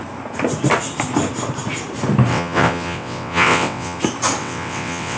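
Brown kraft paper bag rustling and crinkling as hands open it and reach inside, in short irregular scrapes, with a sharper crackle right at the start and another just before three and a half seconds in.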